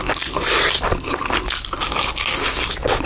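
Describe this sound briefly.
Close-miked crunching and chewing of crispy fried chicken: repeated bites into the crust and chewing, with a steady run of crackles.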